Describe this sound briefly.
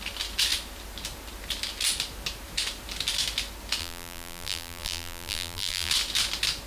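Plastic Pyraminx puzzle being turned fast in a speedsolve: bursts of quick plastic clicking and clacking.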